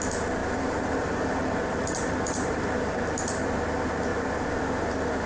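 Several sharp computer mouse clicks over a steady background hiss and hum, with a quick pair of clicks about two seconds in.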